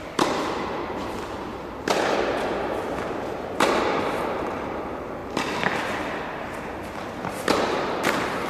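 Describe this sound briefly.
Tennis rally.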